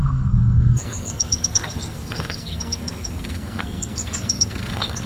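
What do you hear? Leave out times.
Small birds chirping and calling, with several quick runs of rapidly repeated high notes.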